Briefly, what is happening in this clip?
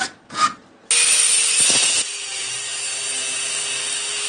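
Angle grinder with a thin cutting disc cutting through aluminium angle profile in several loud bursts, its motor whine falling as it spins down between cuts. Between cuts come short clicks and knocks.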